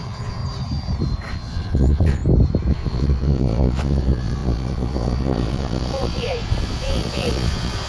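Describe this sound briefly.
Twin electric ducted fans of a Freewing Me 262 RC jet whining steadily at low throttle.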